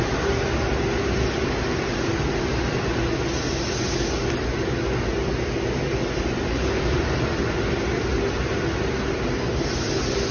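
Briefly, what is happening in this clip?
XT-K1530 coil-fed laser cutting machine running: a steady, constant hum over a low rumble.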